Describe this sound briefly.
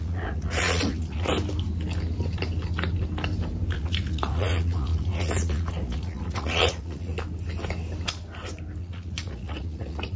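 Close-miked biting and chewing of curried chicken drumsticks eaten by hand: scattered short sharp clicks and mouth sounds over a steady low hum.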